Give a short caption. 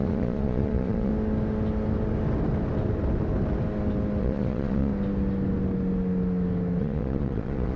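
Suzuki Hayabusa's inline-four engine running at highway speed under a heavy rush of wind noise.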